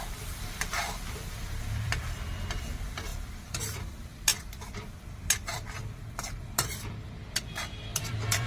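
Metal ladle stirring potato curry in a metal kadhai, the wet masala sizzling as it fries after a splash of water. From about three and a half seconds in, the ladle knocks and scrapes against the pan in sharp clicks, over a steady low hum.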